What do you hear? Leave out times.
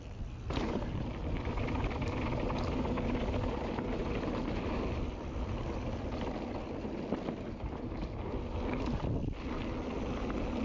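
Mountain bike riding down a downhill dirt trail: steady loud rolling and rattling noise from the tyres and bike, dipping briefly a few times.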